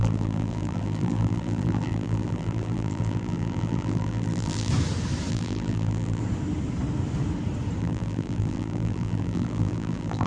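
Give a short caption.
A steamy hiss over the steady low rumble of a subway station.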